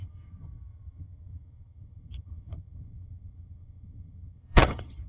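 Glock 19 Gen 4 9mm pistol firing slow, deliberate aimed shots: the fading tail of one shot at the start, then a single sharp shot with a short echo about four and a half seconds in. A steady low rumble runs underneath.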